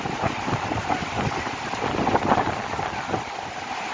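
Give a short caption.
Wind buffeting the microphone over the steady rush of the river below Akiu Great Falls, with a few footsteps on loose rock.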